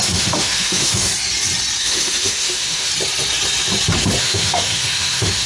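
Tap water running into a stainless steel sink while hands knead and scrub wet barometer earthstar mushrooms inside a plastic mesh bag, with irregular short rubbing and knocking sounds. This is the mushrooms being washed to rub the soil off them.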